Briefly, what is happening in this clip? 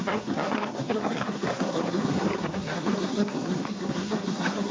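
Wind buffeting the microphone at an open carriage window, over the steady running noise of a steam locomotive and its train on the move.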